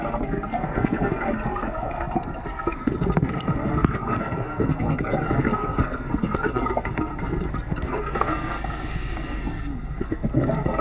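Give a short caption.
Underwater scuba breathing through a regulator.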